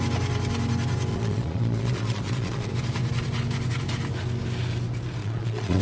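Sponge scrubbing a soapy metal stove grate, a quick run of scratchy rubbing strokes, over a steady low hum.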